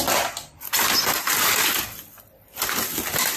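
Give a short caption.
Green woven plastic sack rustling and crinkling in repeated bursts as it is handled and pulled open.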